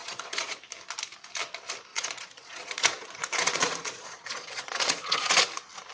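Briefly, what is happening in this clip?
A sheet of newspaper crinkling and rustling in irregular bursts as it is pulled off over the nails hammered through it into a board.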